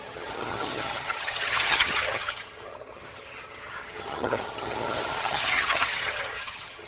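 Hands crumbling and squeezing chunks of wet white sand in a basin of water, the water sloshing and swishing in two swells.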